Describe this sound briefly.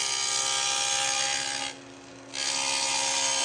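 Table saw with its blade cutting through a hardwood board.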